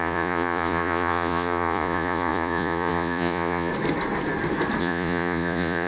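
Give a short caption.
OO gauge model train, a steam locomotive hauling coaches, running along the track: a steady rumble of wheels on rail and motor, with a few faint clicks.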